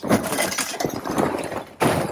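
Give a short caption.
Hardwood lump charcoal poured from its bag into a metal chimney starter: chunks clattering and clinking against the metal and each other.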